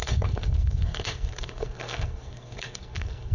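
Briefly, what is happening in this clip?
Hands crushing a block of gym chalk into chunks: dry crunching and crumbling, with sharp snaps as pieces break off, over a steady low hum.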